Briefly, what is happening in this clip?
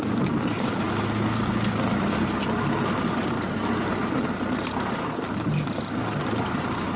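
Land Rover Discovery Mk1 driving over a rough, muddy off-road track, heard from inside the cab: the engine runs steadily under a constant clatter of small knocks and rattles from the bouncing vehicle.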